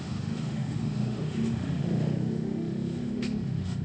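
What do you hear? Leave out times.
Motorcycle engine of a tricycle (motorcycle with sidecar) running close by.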